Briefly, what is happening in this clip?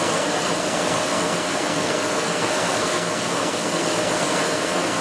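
Northwood Machine 3-axis CNC stone machining center running under power as its tool head travels along the gantry: a loud, steady mechanical whir with a constant whine.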